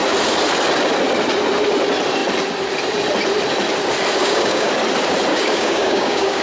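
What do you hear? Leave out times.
Long manifest freight train's cars rolling past at speed: a steady rush of steel wheels on rail with a steady hum underneath.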